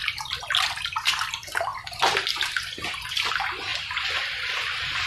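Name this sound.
water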